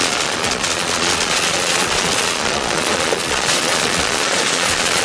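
Wheel loader smashing through a wooden kiosk with a corrugated sheet-metal roof: a loud, continuous crashing and clattering of buckling metal sheets and splintering wood, with a couple of sharper bangs in the middle.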